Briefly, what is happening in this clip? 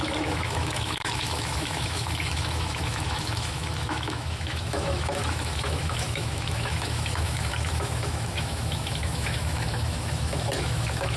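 Tofu strips deep-frying in a saucepan of oil.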